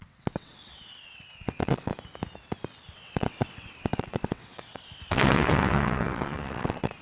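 Fireworks: a string of sharp bangs and pops, with several whistles that fall in pitch, and one big burst about five seconds in whose crackle dies away over about two seconds.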